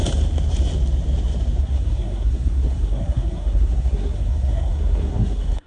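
Wind buffeting the microphone: a steady low rumble with a faint hiss over it, which cuts off suddenly near the end.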